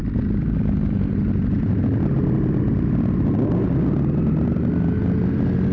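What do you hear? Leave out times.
Red Ducati sportbike's engine and exhaust heard from the rider's seat, the revs climbing and dropping again and again as it pulls away and shifts through traffic.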